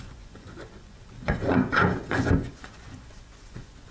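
Wooden board being slid down over threaded steel carriage bolts and set onto a stack of cardboard, with a quick run of knocks and scrapes about halfway through as it settles, the last knock the loudest.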